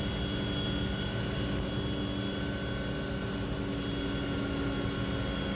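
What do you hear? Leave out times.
Aircraft engine heard from inside the cabin: a loud, steady drone with several held whining tones.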